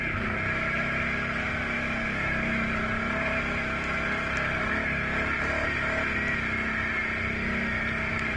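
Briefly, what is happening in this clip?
Off-road vehicle engine running at a mostly steady speed.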